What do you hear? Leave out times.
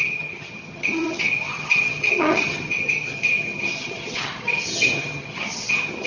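A school choir's performance beginning in a large reverberant hall.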